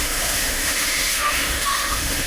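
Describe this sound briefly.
Canister shop vacuum running steadily with a constant motor hum, its nozzle drawn along the floor.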